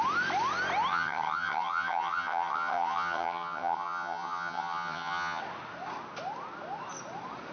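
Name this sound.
siren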